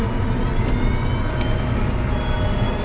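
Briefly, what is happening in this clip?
Tractor engine running steadily under a loaded slurry tanker, with whining tones that slowly rise and fall above the engine note.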